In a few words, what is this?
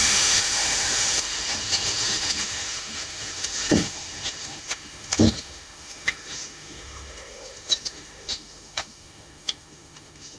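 frying meat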